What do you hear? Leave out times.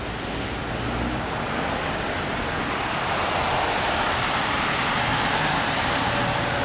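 Traffic on a rain-soaked street.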